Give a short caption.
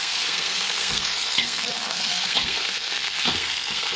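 Green beans stir-frying in a hot steel wok over a gas burner.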